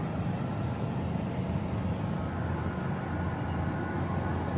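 Steady low engine and machinery rumble, with a faint thin whine joining about two seconds in.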